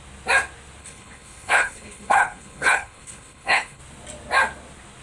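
A dog barking: about seven short barks at an uneven pace, stopping a little past four seconds in.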